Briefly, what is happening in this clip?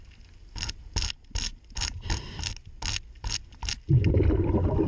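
Scuba diver breathing on a regulator.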